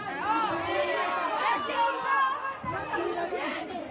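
Several voices shouting and calling over one another, players and spectators at an amateur football match; the shouting swells just after the start and stays loud.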